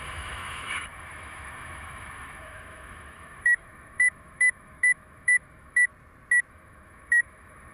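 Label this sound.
variometer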